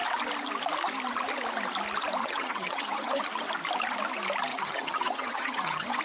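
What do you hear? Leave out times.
Running water, a trickling, babbling stream, going on steadily without a break.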